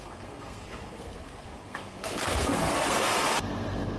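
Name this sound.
pool splash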